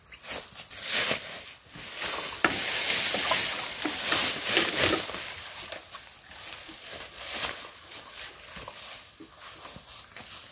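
Dry bamboo leaves and undergrowth rustling, with footsteps and a felled bamboo pole being handled, loudest in the first half. Later come lighter rustles and small knocks as the long pole is lifted onto the shoulder.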